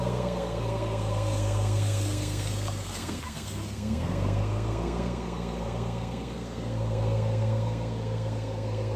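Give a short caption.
JCB 3DX backhoe loader's diesel engine running under load while the front loader bucket pushes soil, a steady low engine note that swells and eases as the load changes.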